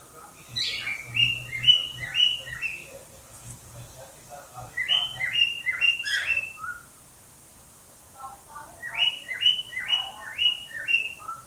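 Male cockatiel calling to his mate: three bouts of about five quick chirping notes each, with pauses of a second or two between bouts.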